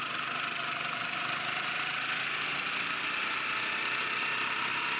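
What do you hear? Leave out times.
Racing kart engine running hard, heard from on board.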